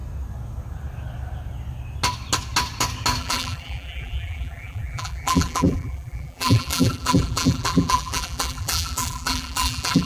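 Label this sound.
metal tapping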